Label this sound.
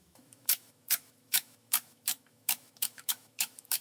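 slime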